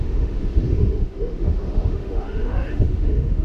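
Wind buffeting the microphone in an irregular low rumble, over surf washing up on the shore, with brief voices calling out in the second half.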